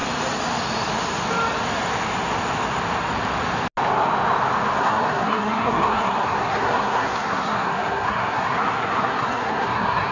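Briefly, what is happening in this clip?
Steady road-traffic noise from cars and buses on a busy city street.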